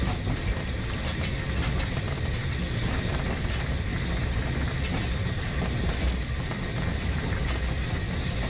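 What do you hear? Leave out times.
1915 Orenstein & Koppel steam locomotive running along the track: a steady low rumble with scattered light clicks from the running gear and rails.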